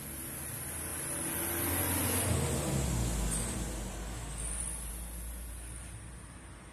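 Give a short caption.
A road vehicle passing by.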